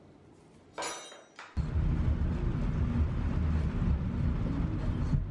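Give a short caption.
A quiet room with a brief rustle.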